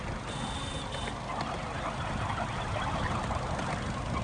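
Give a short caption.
Ride-on miniature railway train running along its track, heard from a passenger seat: a steady rumble of wheels on rails with scattered clicks and some wind on the microphone.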